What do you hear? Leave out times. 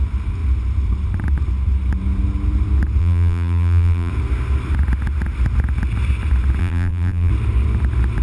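Loud, steady low rumble of wind and road noise on the microphone of a Honda Civic Type R (EK9) driving downhill. Under it, the car's engine note faintly rises and falls as it works through the bends.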